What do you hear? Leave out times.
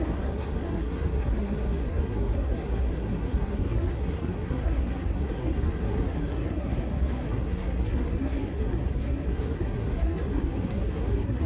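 CSX freight train behind GE ES44DC and AC44CW diesel locomotives rumbling steadily across a steel trestle bridge.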